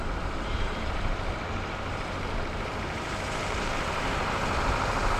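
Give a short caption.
Vintage tractors driving past one after another.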